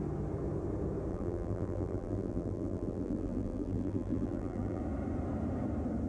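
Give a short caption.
A loud, steady low rumble with no tune.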